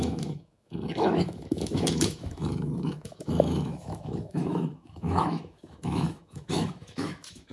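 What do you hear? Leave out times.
American bully dogs, an adult and a puppy, growling in rough play as they tug and wrestle. The growling comes in irregular stretches, cut off abruptly a few times.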